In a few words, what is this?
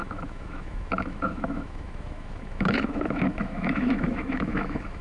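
leaves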